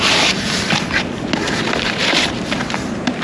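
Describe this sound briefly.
Large cardboard box being handled and opened: cardboard flaps and paper inside crackling and rustling, with many scattered sharp clicks and taps.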